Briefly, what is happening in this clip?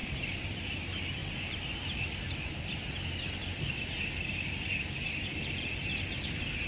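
Steady outdoor background din: a continuous high-pitched texture over a low hum, unchanging throughout, with no distinct calls or knocks.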